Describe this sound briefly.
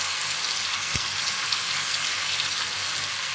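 Blocks of tofu frying in hot oil in a stainless-steel wok.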